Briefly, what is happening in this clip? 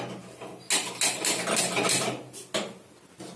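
Aluminium kettle and its lid clanking against a gas stove's steel top: a run of irregular metal knocks and clatters, over a faint low steady hum.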